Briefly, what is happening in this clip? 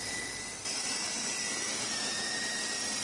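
Small toy radio-controlled coaxial helicopter flying: the steady high whine of its electric rotor motors with a hiss above it, the pitch wavering slightly as the throttle changes.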